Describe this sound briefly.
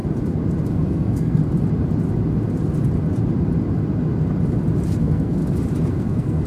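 Steady low cabin rush of a Boeing 737-700 airliner on approach with flaps down, CFM56 turbofan engines and airflow heard from a window seat over the wing.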